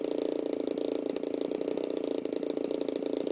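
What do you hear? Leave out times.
DLE 20 single-cylinder two-stroke gas engine with a 16x6 propeller, revved up and down several times.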